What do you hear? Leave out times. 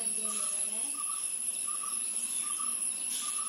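Outdoor birdsong and insects.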